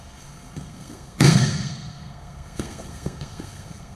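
A loud slap of a grappler's body hitting the vinyl training mat, about one and a half seconds in, ringing briefly in the room. A couple of lighter knocks against the mat follow.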